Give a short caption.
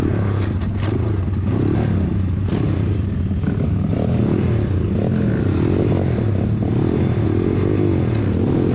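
Single-cylinder four-stroke pit bike engine running continuously under load on a rough, stony dirt track. The bike rattles and scrapes over the stones and ruts.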